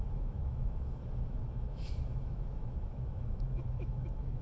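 Steady low rumble of a truck's engine and tyres heard from inside the cab while driving, with a brief hiss about two seconds in.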